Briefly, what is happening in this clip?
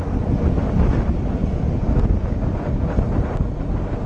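Wind rushing over the microphone at speed during a fast downhill descent, a steady loud rumble.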